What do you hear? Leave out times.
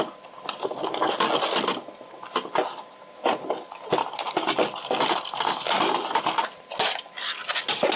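Handling noise from fitting a wire nose-wheel landing gear into an EPP foam model plane's fuselage: irregular rubbing and rustling of foam and plastic, with many small clicks.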